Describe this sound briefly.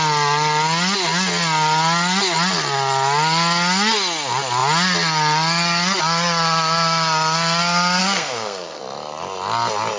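Chainsaw ripping lengthwise through a squared log of bayur wood.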